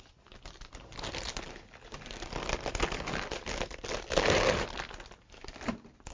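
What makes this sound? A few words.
plastic bag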